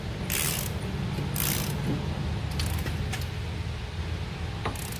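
Half-inch torque wrench ratcheting in a few short strokes on the rear axle nut of a Honda Pioneer 1000 as the nut is tightened toward 101 foot-pounds. A steady low hum runs underneath.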